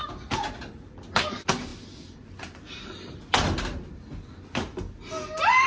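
Sharp slaps of flour tortillas against faces, several scattered through, the loudest about three and a half seconds in. Voices cry out in sliding, falling whoops at the start and again near the end.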